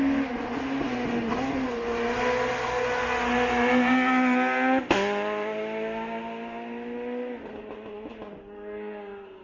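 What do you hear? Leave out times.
Race car engine at full throttle on a hill climb, revving up and dropping back with each gear change.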